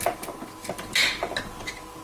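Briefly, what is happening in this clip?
Handling noise from a plastic Wi-Fi wall switch and its wiring being fitted at a wall box: a few scattered sharp clicks and taps.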